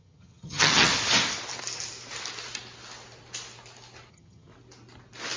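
Clear plastic bag crinkling and rustling in irregular bursts as a cat pushes against it. The loudest crinkling comes about half a second in, with a sharp crackle a little after the middle.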